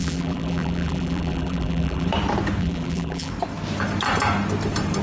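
Freshly ground wheat flour poured from a stainless steel grinder cup into a wire-mesh sieve with a soft hiss. Then light metallic clicks and rattles as the sieve is handled and shaken to sift the flour, busiest near the end.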